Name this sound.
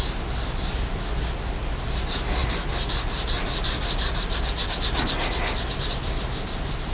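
pencil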